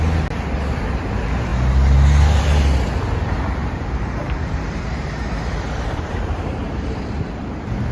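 Road traffic going by: a steady wash of tyre and engine noise, with one vehicle passing louder about one and a half to two and a half seconds in.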